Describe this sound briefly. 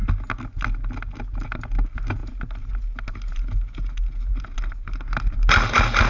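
AK-style airsoft rifle firing on full auto.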